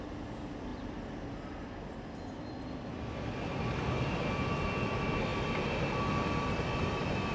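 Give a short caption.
Electric city trams running on street track amid road traffic: a steady rumble of passing vehicles.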